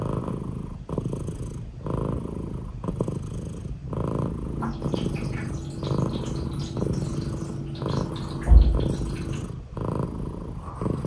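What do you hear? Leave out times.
Long-haired tabby cat purring steadily right at the microphone.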